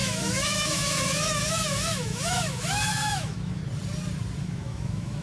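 Racing quadcopter's four mismatched brushless motors whining, the pitch swinging up and down with the throttle as it lifts off and climbs. About three and a half seconds in, the whine drops away sharply as the quad climbs out of range. A steady low rumble runs underneath.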